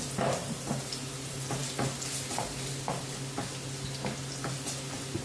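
Diced carrots sizzling in olive oil in a frying pan, stirred with a wooden spatula that scrapes and taps against the pan a dozen or so times.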